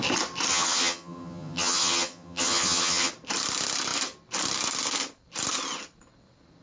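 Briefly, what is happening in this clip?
Milwaukee M18 Fuel 2763-20 cordless impact wrench hammering in short bursts, about ten of them.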